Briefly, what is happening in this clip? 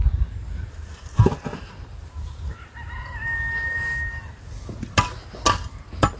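Concrete blocks being handled and set on a block wall: a run of sharp knocks, taps and clicks of block on block.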